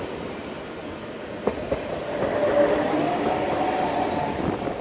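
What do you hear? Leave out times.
Double-deck Intercity 2 coaches rolling slowly past, their wheels clicking irregularly over rail joints and points.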